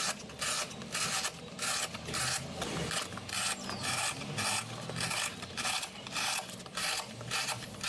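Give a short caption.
Blade of a Cold Steel SR1 Lite folding knife (8Cr14MoV steel) slicing strips off thick, rigid corrugated cardboard in a cardboard edge-retention test.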